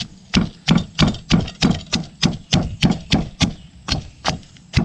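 Pestle pounding herbs (lemongrass, galangal, kaffir lime leaves, garlic) in a mortar, in a steady rhythm of about three strikes a second.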